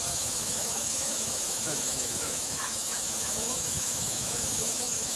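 Acetylene torch flame hissing steadily against the base of a stock pot of frying oil.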